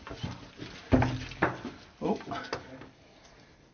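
A man grunting and breathing with effort as he climbs a narrow stone spiral staircase, with a louder grunt about a second in. Scattered knocks and scrapes come from the crossbow and its windlass catching on the steps and walls.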